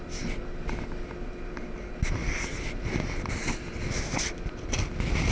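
Fingers handling and straightening the thin insulated wires of a stripped UTP CAT6 cable: scratchy rustling, with a few sharp ticks about one and a half, four and five seconds in.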